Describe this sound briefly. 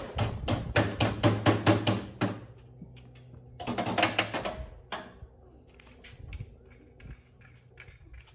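A hammer striking a screwdriver held like a chisel against a steel electrical panel enclosure: runs of sharp metallic taps.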